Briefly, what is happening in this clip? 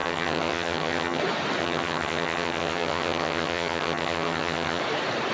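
Shallow rocky river running over stones: a steady rush of flowing water.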